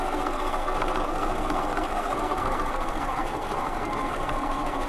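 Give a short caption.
Bernina domestic sewing machine stitching at a steady high speed for free-motion quilting, its motor whine wavering slightly in pitch.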